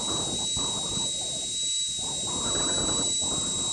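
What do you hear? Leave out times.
HVLP turbine spray system running with a steady high whine and hiss, with a rushing of air from the spray gun that comes and goes as the finish is sprayed.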